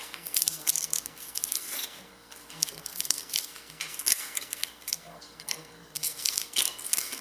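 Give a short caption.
Paring knife scraping and cutting along the inside of a geoduck clam's shell to free the body, a run of short, irregular scraping strokes.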